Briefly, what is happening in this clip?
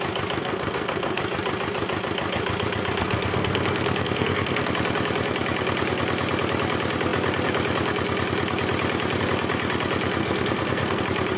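Single-cylinder diesel engine of a nasimon being hand-cranked.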